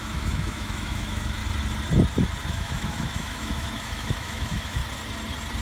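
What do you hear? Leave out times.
Nissan forklift running as it is driven with a load.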